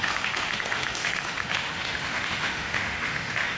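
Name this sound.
applause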